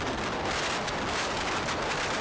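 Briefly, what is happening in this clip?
Wind buffeting the microphone.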